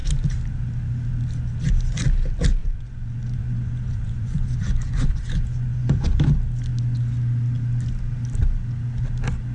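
Hands working the joints of a raw polar bear paw apart on cardboard: scattered wet cracks, clicks and scrapes, about a dozen in all, over a steady low hum.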